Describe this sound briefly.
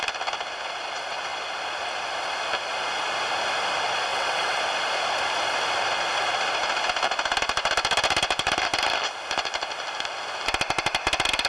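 Daubenton's bat echolocation calls made audible through a bat detector: several bursts of rapid clicking, like a machine gun, over a steady hiss.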